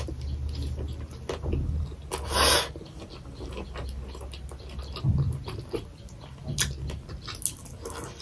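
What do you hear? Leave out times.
Close-miked, mukbang-style eating: wet chewing of steamed chicken momo dumplings, with small crackly mouth clicks throughout and several louder bites and smacks.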